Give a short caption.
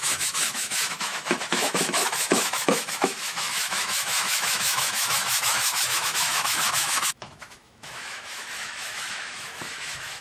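Hand-held bath scrubber rubbed hard and fast over a wet, wax-stripper-foamed wooden floor, a rapid scratchy scrubbing that strips the old wax.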